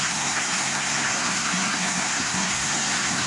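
Small hillside stream cascading down a rocky channel: a steady rush of falling water.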